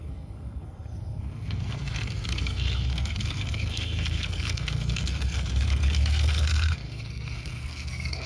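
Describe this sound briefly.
Toy cement mixer truck's wheels rolling and grinding over rough concrete as it is pushed by hand. The rolling comes in three long pushes with short pauses between them.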